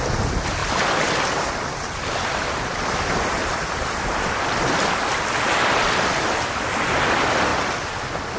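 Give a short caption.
Small lagoon waves lapping on a sandy beach.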